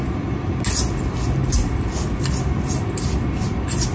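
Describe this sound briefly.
Pork steaks frying in a frying pan.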